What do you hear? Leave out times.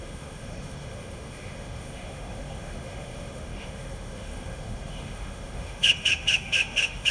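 Kingfisher calling.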